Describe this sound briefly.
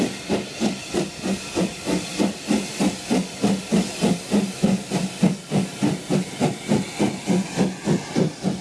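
LNER Q6 0-8-0 steam locomotive working hard as it pulls away, its chimney exhaust beating in a steady rhythm over a hiss of steam. The beats quicken and get louder as it gathers speed and draws near.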